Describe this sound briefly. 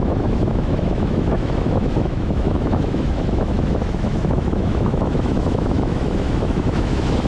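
Strong wind buffeting the microphone in a steady low rumble, over choppy water lapping and splashing against a concrete shore.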